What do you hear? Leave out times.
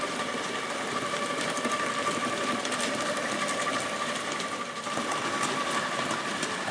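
7mm-scale model diesel locomotive running along the track with its coal wagons: a steady mechanical hum with a high whine held throughout, and faint light clicks.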